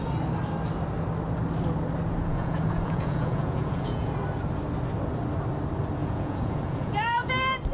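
Steady outdoor stadium ambience: a low rumble with faint, distant voices. About seven seconds in, a loud, sustained high-pitched call starts, its pitch bending at the onset.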